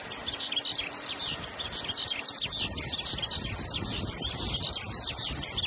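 Birds chirping in the trees: a dense, continuous run of short, high chirps that each drop quickly in pitch.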